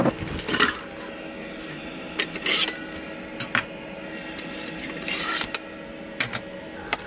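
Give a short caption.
Kitchen gear being handled and put away: scattered clinks and knocks of dishes, a metal cup and a wooden cabinet door, a few of them louder. A steady low hum runs underneath.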